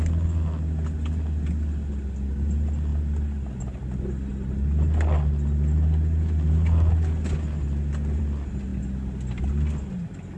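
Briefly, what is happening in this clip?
A 4x4's engine working in low gear as the vehicle crawls up a steep, loose-rock hill. Its pitch rises and falls with the throttle.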